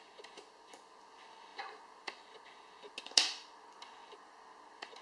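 Small plastic clicks and taps as black LEGO Technic pins are pressed into a transparent resin 3D-printed panel, with one louder click about three and a half seconds in.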